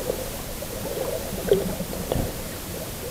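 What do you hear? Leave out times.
Muffled underwater sound through a camera's waterproof housing: faint water movement and bubbles.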